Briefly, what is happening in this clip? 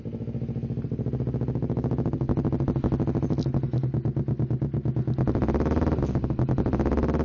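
Kawasaki Ninja 250R's parallel-twin engine idling through an R9 Racing aftermarket slip-on muffler.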